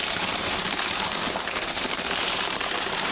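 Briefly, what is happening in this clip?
Packaged puffed rice cakes crackling and crunching under a slowly rolling car tyre.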